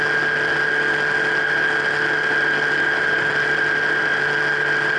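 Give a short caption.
Motorcycle engine running at a steady highway cruise, heard through a camera bolted to the bike's frame. It gives a constant high whine over a lower hum and a hiss of wind and road.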